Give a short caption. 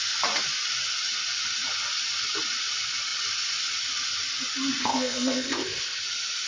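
Ginger-garlic paste and turmeric frying in hot oil in a kadai, with a steady sizzle throughout.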